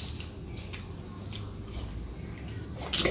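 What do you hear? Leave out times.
Close-miked eating: chewing and mouth sounds, with a metal fork scraping and clicking against a ceramic plate of chicken, rice and crisps.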